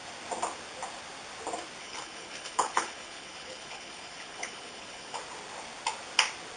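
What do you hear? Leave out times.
Light wooden clicks and knocks at irregular intervals as hands adjust the wooden comb holder of a wool-combing kit and fit the comb into it, over a steady faint hiss.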